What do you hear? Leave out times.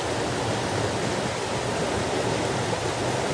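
Mountain stream rushing over boulders.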